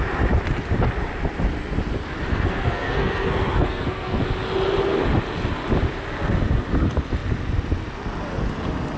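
Wind buffeting the microphone of a rider moving at speed on a Sherman electric unicycle, a gusty low rumble with faint steady tones underneath.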